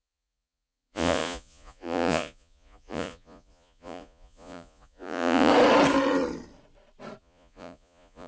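American black bear vocalizing: a series of short, rough calls starting about half a second in, then one long, loudest call with a low steady tone in the middle, followed by quicker, weaker pulses that stop shortly before the end.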